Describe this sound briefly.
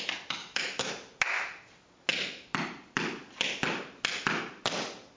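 Tap shoes striking a hard floor in quick rhythmic patterns of sharp, ringing clicks, a tap dance step danced in sets with a break.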